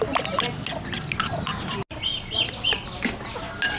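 Metal spoon stirring a thick batter in a ceramic bowl, clicking and scraping against the bowl, with chickens clucking in the background.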